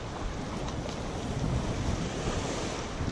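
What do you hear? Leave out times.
Shallow surf washing steadily around a cast net being dragged through the water, with wind rushing on the microphone.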